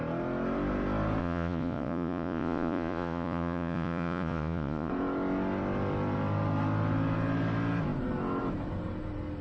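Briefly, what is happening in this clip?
Koenigsegg Agera's twin-turbo V8 accelerating at full throttle.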